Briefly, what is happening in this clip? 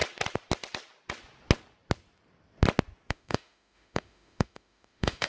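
Small Category 1 ground firework burning on the ground: a hissing spray of sparks.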